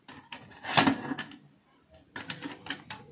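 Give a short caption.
Small clicks, taps and scrapes of a screwdriver and wire being worked at the screw terminal block of a switch-mode power supply, irregular throughout.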